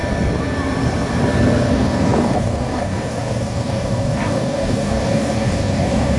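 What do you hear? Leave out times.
Private jet's turbine running at idle on the apron: a steady loud rush with a thin high whine held on one pitch.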